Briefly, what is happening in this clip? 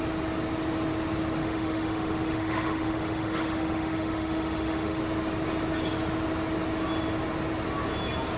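Heavy mining machinery running steadily: a constant deep drone with an unchanging hum at one pitch, and a few faint clanks.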